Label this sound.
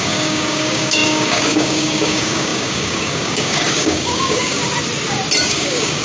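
stirring pan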